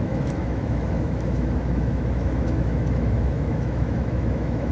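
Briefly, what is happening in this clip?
Steady engine and tyre noise of a road vehicle driving at motorway speed, heard from inside the cab.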